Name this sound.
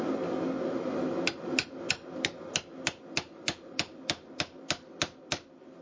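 hammer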